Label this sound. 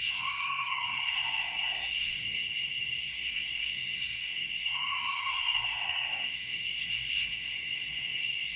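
owl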